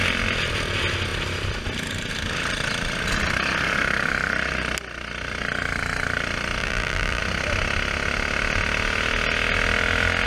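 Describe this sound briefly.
Single-cylinder four-stroke racing kart engine heard onboard under hard throttle, its pitch climbing along the straights and falling away as it lifts for corners. Other karts' engines run close by.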